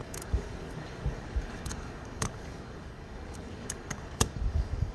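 Scattered light clicks and taps of small metal parts being handled, with a few low thumps, as the engine's raw-water impeller pump is put back together.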